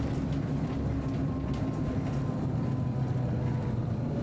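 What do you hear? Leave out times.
Scania L94UB city bus with a Cummins ISB diesel running under way, heard from inside the cabin with steady engine drone and interior rattles.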